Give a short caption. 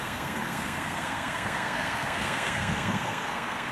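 A line of cars passing one after another.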